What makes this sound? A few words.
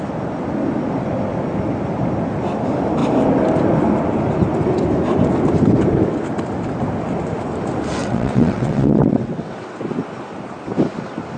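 footsteps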